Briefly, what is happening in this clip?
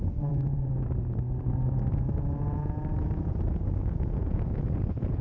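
2016 Ford Mustang V6's 3.7 L Cyclone engine through a Flowmaster Outlaw exhaust with X-pipe, accelerating hard.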